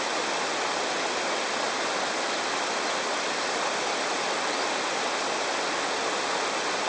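Steady, even rushing noise with no clicks or tones.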